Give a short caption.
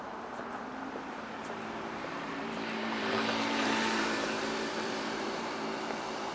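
Street traffic with one motor vehicle passing close.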